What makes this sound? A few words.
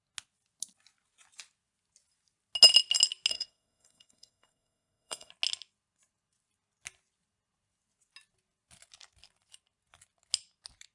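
food wrapper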